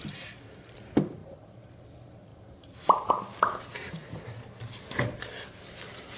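A handful of short, soft knocks and taps from someone handling things and shifting about in a small bathroom, with a quick group of three near the middle, over a faint steady low hum.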